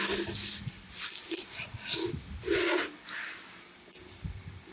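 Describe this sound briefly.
Large knife cutting through a grilled lamb rib steak on a wooden board: several short rasping strokes through the crust.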